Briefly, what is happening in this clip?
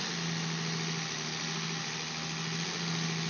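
Diesel injection pump test bench driving a six-cylinder in-line Mercedes injection pump: a steady machine hum with a hiss over it. The pump is delivering fuel into the bench's graduated measuring glasses during calibration.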